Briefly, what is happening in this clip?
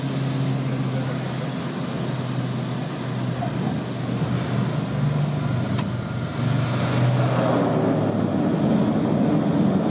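Twin turboprop's engines and propellers droning, heard in the cockpit during the landing rollout.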